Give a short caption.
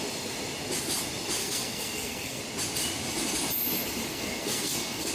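Container wagons of a freight train rolling past at speed: a steady rumble with wheels clattering over the rail joints.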